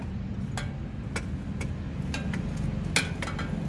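Irregular light metallic clicks and taps, one or two a second, as the motorcycle's rear brake caliper bracket and disc are worked into line with the rear wheel. A steady low hum runs underneath.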